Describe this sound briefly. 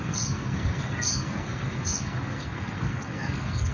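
Outdoor ambience.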